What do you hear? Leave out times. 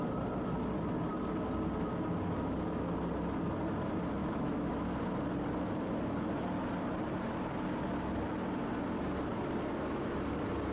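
The four Wright R-1820 Cyclone radial engines of a Boeing B-17G Flying Fortress droning steadily, heard from inside the fuselage, with a fast low throb from the propellers.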